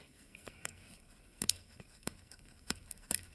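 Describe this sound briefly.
Spatula prying and scraping at a cured resin print stuck fast to a resin 3D printer's build plate: about half a dozen short, sharp clicks and scrapes, spread out.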